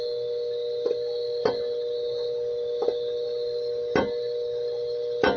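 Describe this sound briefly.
Gold powder boiling in hydrochloric acid in a glass jar: irregular sharp ticks and pops from the boiling.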